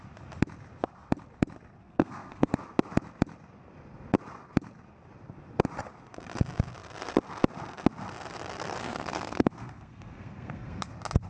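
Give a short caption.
A fireworks cake firing shot after shot: a rapid, uneven series of sharp launch thumps and bangs.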